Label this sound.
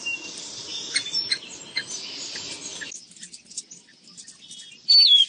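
songbird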